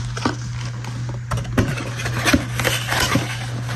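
Cardboard trading-card box being handled by hand and its flap opened: scattered light scrapes and clicks, the sharpest about three seconds in, over a steady low hum.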